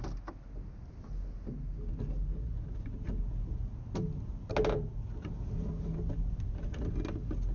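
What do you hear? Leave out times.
Ratchet wrench on a long extension clicking in short irregular runs as a 10 mm bolt on the washer reservoir is worked loose.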